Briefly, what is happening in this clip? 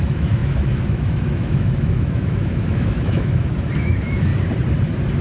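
Wind buffeting the microphone, a loud, steady low rumble.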